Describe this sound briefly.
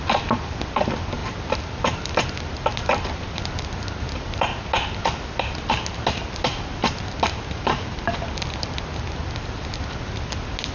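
Axe chopping down the edges of a hickory bow stave to rough it into a bow shape.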